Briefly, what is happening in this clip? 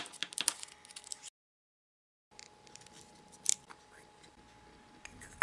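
Tiny plastic miniature kitchen pieces handled by fingers and set down: a quick flurry of light clicks and rustles.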